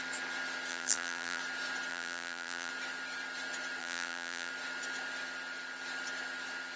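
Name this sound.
electric motor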